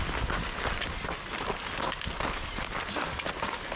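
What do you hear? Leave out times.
Trail runner's footsteps.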